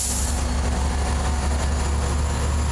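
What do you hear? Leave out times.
Tri-Rail diesel-electric locomotive running, a heavy steady rumble, as the commuter train pulls away along the track.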